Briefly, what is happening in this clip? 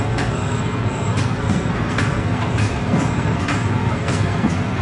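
Pyramid tea bag packing machine running.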